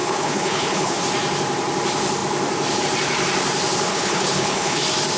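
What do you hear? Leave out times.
Steady hissing noise over a constant machine hum made of a few fixed tones.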